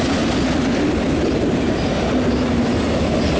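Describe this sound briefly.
Freight train cars rolling past close by, autoracks giving way to tank cars: a steady, loud noise of steel wheels running on the rails.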